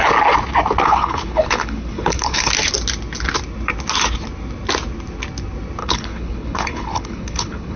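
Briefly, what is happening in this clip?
Trading-card packaging being handled: a cardboard card box opened and its foil packs crinkled and torn open, with scattered clicks and rustles from cards and cardboard.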